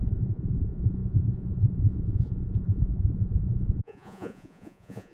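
Loud, steady low rumble of road and wind noise heard from inside a moving vehicle; it cuts off suddenly about three and a half seconds in.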